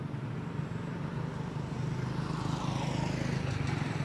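A motor vehicle running, growing louder from about one and a half seconds in as it draws near, over a steady low engine hum.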